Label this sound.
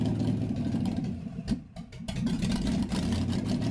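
car engine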